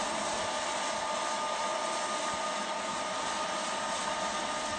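Tractor and Accord pneumatic seed drill running steadily at work: a constant machine noise with a steady whine, typical of the drill's seed-blower fan.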